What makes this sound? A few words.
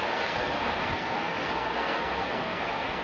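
freight train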